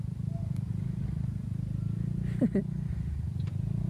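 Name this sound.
motorcycle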